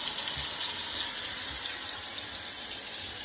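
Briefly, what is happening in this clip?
Meat cutlets sizzling in hot oil in a frying pan.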